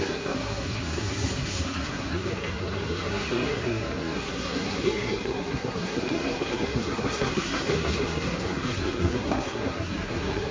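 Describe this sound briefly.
CSX double-stack intermodal freight train passing close by: a continuous rumble and clatter of steel wheels on the rails.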